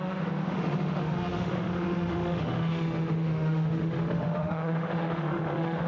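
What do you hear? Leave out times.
A field of four-cylinder Pure Stock dirt-track race cars racing together, their engines overlapping and revving up and down in pitch as they go around the oval.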